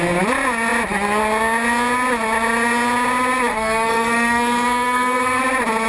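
Racing motorcycle engine heard from onboard, accelerating hard through the gears: its pitch climbs steadily and drops sharply at each upshift, four times.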